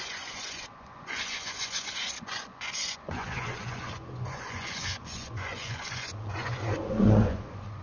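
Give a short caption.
Airbrush spraying paint in short on-off hisses as the trigger is pressed and released.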